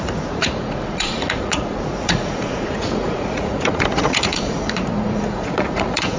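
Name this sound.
allen key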